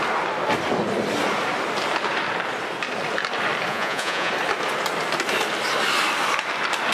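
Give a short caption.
Ice hockey play: skates scraping and carving on the ice, with frequent sharp clacks of sticks and puck.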